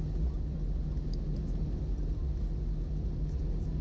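Steady cabin noise inside an Airbus A321 taxiing after landing: the engines running at idle with a constant low rumble and hum.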